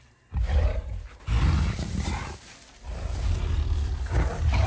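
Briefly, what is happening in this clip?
A series of loud, deep beast-like roars with short breaks between them, the last one the longest.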